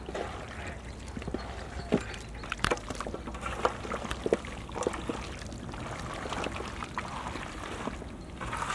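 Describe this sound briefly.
Wet squelching and sloshing of raw chicken wings being kneaded by hand in a buttermilk and spice marinade in a metal bowl, with irregular squishes and slaps throughout.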